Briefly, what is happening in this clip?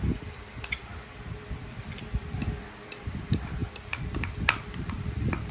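Wooden spoon working in ceramic bowls, scooping rice into soup: scattered light clicks and taps, about a dozen at irregular intervals, over soft low thumps of handling.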